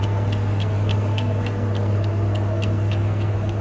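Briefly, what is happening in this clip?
CLAAS self-propelled forage harvester running steadily under load, chopping maize and blowing it into a trailer: a constant deep engine and chopper drone.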